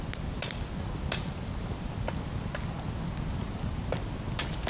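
A knife cutting into a wooden stick as the end of a pot-hanger stake is carved, making about eight short, sharp clicks at uneven intervals.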